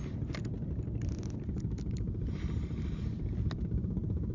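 A small outrigger boat's engine running steadily in a low, even pulse, with a few faint clicks and light scraping on top.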